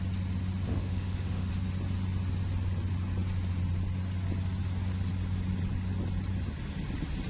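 Scania 114C 380 dump truck's six-cylinder diesel engine running steadily while it tips its load with the body raised, its pitch dropping to a lower idle about six and a half seconds in.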